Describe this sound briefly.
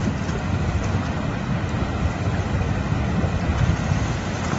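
Gentle sea water lapping and sloshing against shoreline rocks, a steady low wash with wind rumbling on the microphone and a few faint ticks.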